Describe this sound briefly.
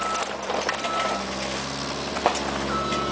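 Diesel heavy equipment running.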